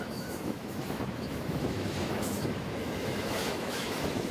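Double-stack intermodal freight train rolling past at speed: a steady rumble of well-car wheels on the rails with a few scattered knocks.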